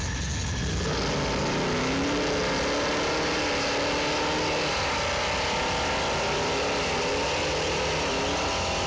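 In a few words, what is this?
car engine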